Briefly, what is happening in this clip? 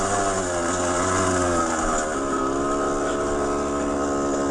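Kawasaki KX100's 99cc single-cylinder two-stroke engine running as the dirt bike is ridden. It holds a fairly steady pitch.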